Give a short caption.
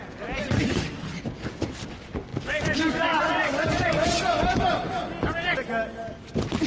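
Kickboxing bout.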